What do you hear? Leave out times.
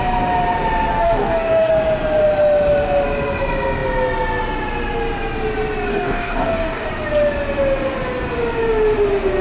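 Seoul Metro Line 8 electric train braking into a station, its traction motors whining in several tones that fall steadily in pitch as it slows.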